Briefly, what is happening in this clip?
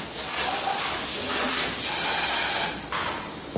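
Steady machine-shop background noise, broken by a few short bursts of hiss and clatter.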